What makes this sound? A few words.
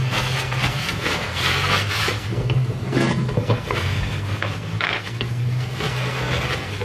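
paper napkin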